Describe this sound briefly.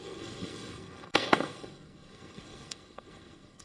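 Sharp clicks and knocks of brass revolver cartridges and their cardboard box being handled and set down on a wooden table.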